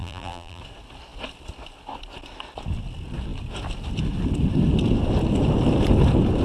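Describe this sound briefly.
Mountain bike rolling downhill over a rocky trail: wind buffeting the microphone, with tyre noise and scattered rattles and knocks from the bike over stones.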